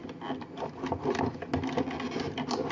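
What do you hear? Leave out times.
Irregular clicks and clacks of a transforming-robot action figure's parts being handled, twisted and pulled apart.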